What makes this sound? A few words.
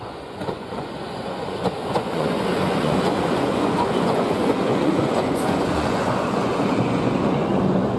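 diesel train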